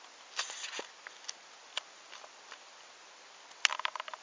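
Camera handling noise over a faint hiss: scattered light clicks and rattles, with a short clatter about half a second in and a quick run of clicks near the end.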